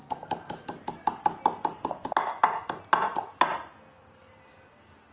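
Wooden pestle pounding leaves in a wooden mortar: quick, even strikes, about five a second, each with a short wooden knock, stopping about three and a half seconds in.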